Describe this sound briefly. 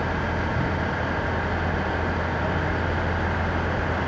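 Steady hum of stopped JR East electric trains (701 series and E3 series) idling at the platform with their onboard equipment running: a low drone and a higher whine, both holding level.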